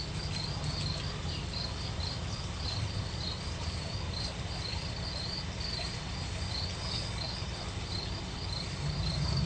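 A steady run of faint, high, cricket-like chirps, about three a second, over a low hum.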